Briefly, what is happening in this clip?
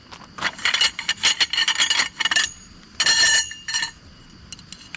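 Irregular clinking and scraping of hard objects being handled, with a few strokes that ring briefly like struck metal.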